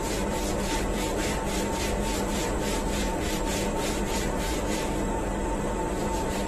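A hand rubbing a cloth wax strip down onto a forearm coated with roll-on wax, pressing it into the wax before it is pulled. The strokes are quick and even, about four a second, and stop near the end.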